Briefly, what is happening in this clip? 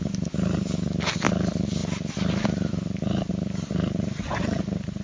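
Sphynx cat purring steadily, the purr pulsing with each breath, as the mother nurses her newborn kittens.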